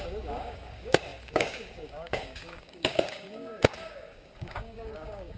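A string of sharp, irregular knocks and snaps, about seven in all and loudest about three and a half seconds in, as a group walks over leaf litter and twigs with paintball gear knocking about. Faint voices of the crowd run underneath.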